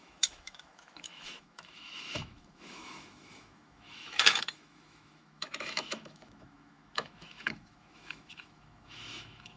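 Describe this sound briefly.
Scattered clicks, clinks and knocks of hand tools and metal parts being handled during engine-bay work.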